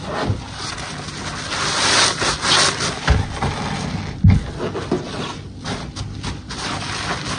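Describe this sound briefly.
Soapy bath sponges squeezed and kneaded by hand in a basin of sudsy water: wet squelching and fizzing foam that comes in several surges. A few short dull thumps.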